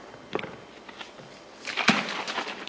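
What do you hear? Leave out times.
A plastic bottle and a damp cloth being handled: scattered small clicks and taps.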